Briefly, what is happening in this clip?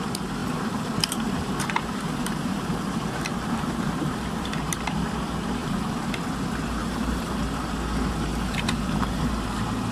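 Steady rush and hum of the machine-driven water whirlpool.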